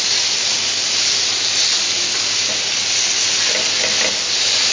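Marinated chicken pieces sizzling steadily on a hot ridged grill pan, with a few light taps of the spatula against the pan about three and a half seconds in as the pieces are turned.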